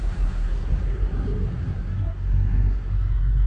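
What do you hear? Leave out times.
Street traffic.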